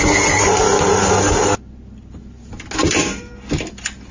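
Electric stand mixer running with a steady hum as its dough hook kneads a yeast bread dough in a steel bowl, then cutting off suddenly about one and a half seconds in. A few light knocks and clicks follow.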